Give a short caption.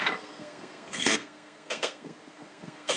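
Cordless drill running in several stretches as it bores into pine boards, with sharp knocks in between.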